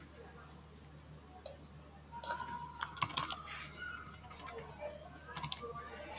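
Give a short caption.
Computer keyboard typing in short bursts of quick keystrokes.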